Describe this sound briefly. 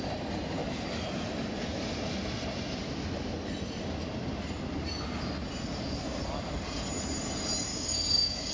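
Freight train cars rolling past at speed: a loud, steady rumble of steel wheels on rail with clickety-clack over the joints.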